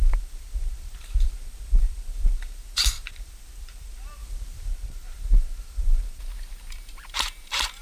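Dull low thumps about twice a second from a player's footsteps jolting a body-worn camera, with a sharp click about three seconds in and two more near the end.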